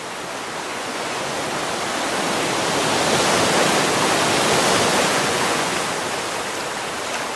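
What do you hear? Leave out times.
Ocean surf: a steady wash of waves on a shore that swells and ebbs slowly, building to three broad peaks.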